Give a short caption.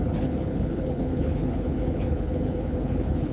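City tour bus driving slowly, its engine and road noise heard from inside the cabin as a steady low rumble with a constant hum and a few faint rattles.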